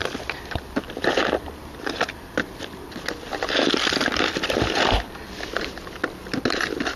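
Close handling noise: rustling, crinkling and scattered clicks as fishing tackle and clothing are moved about on a grassy bank, with a longer stretch of rustling about halfway through.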